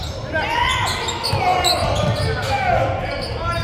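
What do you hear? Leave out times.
Live basketball game sound in a large gymnasium: a basketball bouncing on the hardwood floor amid players' and spectators' voices and shouts, all echoing in the hall.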